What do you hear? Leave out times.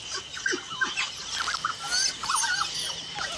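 Many wild birds calling at once.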